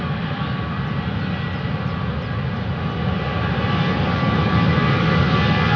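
Boeing 737-800's CFM56-7B turbofan engines running with a steady roar and a thin whine, growing louder through the second half as thrust comes up for the takeoff roll.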